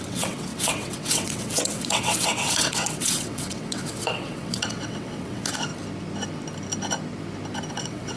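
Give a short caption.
Light scattered clicks.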